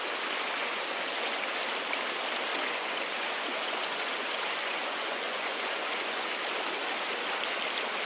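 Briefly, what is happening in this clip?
Shallow river running over rocks, a steady rush of water.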